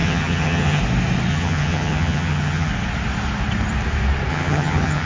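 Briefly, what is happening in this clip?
Chevrolet Silverado Trail Boss V8 idling with a steady low exhaust rumble.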